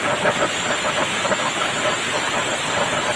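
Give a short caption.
Kerala chenda melam: a large ensemble of chenda drums beaten fast and loud together, with ilathalam cymbals, making a dense, unbroken roll of strokes.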